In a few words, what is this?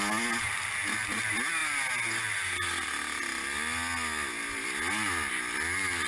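dirt bike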